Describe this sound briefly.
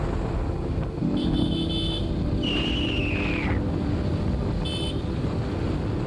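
Road traffic with a constant low rumble of wind and road noise.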